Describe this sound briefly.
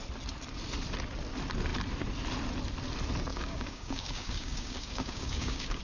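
Mountain bike descending a loose dirt-and-gravel trail at speed: wind buffeting the microphone over a steady crunch and crackle of tyres on stones.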